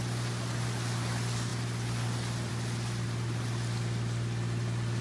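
A boat engine running at a steady pitch, a low even hum, with wind and sea noise over it.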